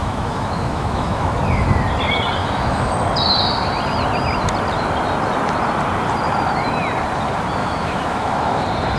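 Outdoor ambience: a steady background rush with a few birds chirping now and then.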